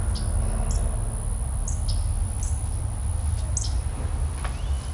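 Small birds chirping, about six short high chirps spread irregularly, over a steady low rumble.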